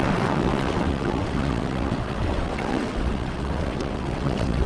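Wind buffeting the microphone in a low rumble, over sea waves washing and splashing against a rocky shore.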